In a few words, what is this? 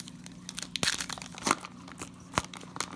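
card pack wrapper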